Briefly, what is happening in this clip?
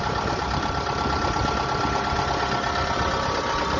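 Kubota DC-68G combine harvester running steadily: the drone of its four-cylinder turbocharged diesel engine, with a steady high whine on top.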